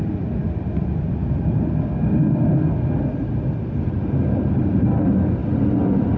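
Boeing 737-900ER airliner's CFM56-7B turbofan engines heard from the ground as it passes overhead: a steady low rumble that swells slightly and wavers, with a faint whine above it.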